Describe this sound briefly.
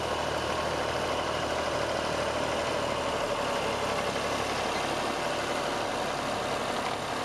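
Old Massey Ferguson tractor's engine running steadily as it pulls through the wheat.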